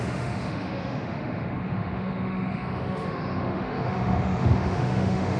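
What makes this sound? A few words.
traffic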